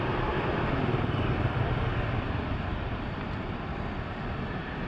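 Steady sizzle of skewered chicken sempol deep-frying in a pot of bubbling oil, over a low, steady rumble.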